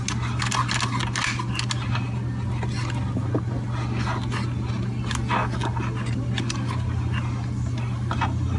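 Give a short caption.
Two-part epoxy dispensing gun worked by hand.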